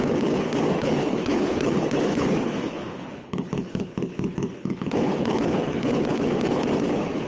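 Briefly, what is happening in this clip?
A 348-shot, 1.25-inch-calibre "President" fireworks battery firing.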